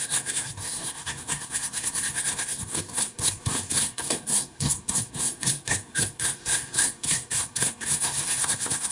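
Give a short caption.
A couple of short spray bursts from an aerosol can.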